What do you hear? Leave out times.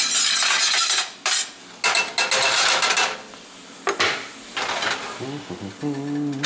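Metal kitchen tongs scraping and clinking against a stainless steel skillet while stirring a simmering pan sauce. The stirring comes in two dense spells.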